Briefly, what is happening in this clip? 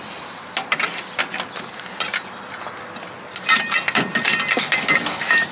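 Clinks, clicks and knocks of hands and a screwdriver working metal parts loose inside an old FM receiver's chassis during scrapping.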